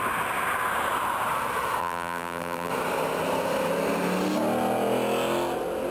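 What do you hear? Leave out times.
Porsche Cayenne GTS with Fabspeed secondary cat delete pipes accelerating past, its V8 exhaust note rising in pitch as it goes by.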